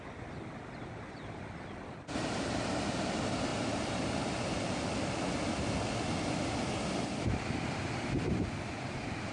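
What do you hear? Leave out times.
Floodwater pouring over a dam's concrete spillway onto a row of baffle blocks.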